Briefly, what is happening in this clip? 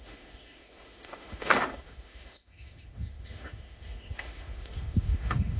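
Outdoor garden ambience dominated by a steady high-pitched insect drone, like crickets.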